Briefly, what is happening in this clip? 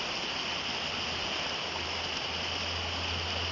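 Shallow river rapids rushing and splashing over boulders in a steady wash of water noise.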